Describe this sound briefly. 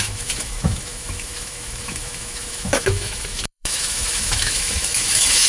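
Beef and Chinese broccoli sizzling as they are stir-fried in a steel wok. A spatula scrapes and clacks against the metal in irregular strokes.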